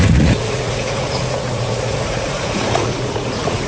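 Wind buffeting the microphone for about half a second, then faint water movement in an above-ground swimming pool over a low steady hum.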